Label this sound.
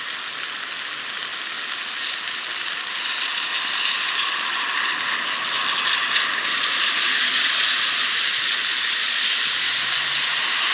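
rushing water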